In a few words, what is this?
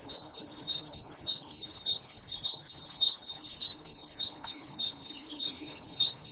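bird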